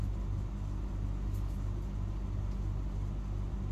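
Steady low mechanical hum, pulsing about three times a second.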